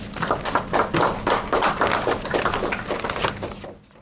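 Applause in a lecture hall: many hands clapping irregularly, thinning out and stopping near the end.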